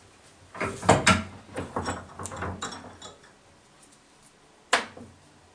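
Metal knocks and clatter as a knife made from a chainsaw bar is handled in a steel bench vise: one hit at the start, a busy run of knocks in the middle, and a last sharp clank near the end.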